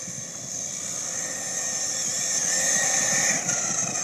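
High-pitched whine of a fast electric RC car's motor, growing louder as the car approaches, then dropping in pitch as it passes near the end.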